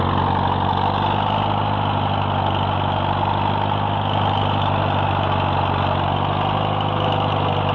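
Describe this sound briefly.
Farmall Super MTA tractor's four-cylinder engine running steadily under load, pulling a Graham-Hoeme chisel plow through the soil.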